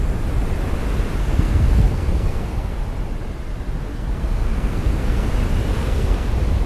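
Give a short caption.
Airflow rushing over the camera microphone during steep banking paraglider manoeuvres.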